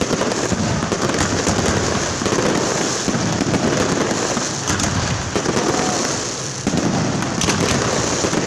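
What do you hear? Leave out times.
A dense, loud fireworks barrage: rapid overlapping bangs and crackling from aerial shells and rising comets.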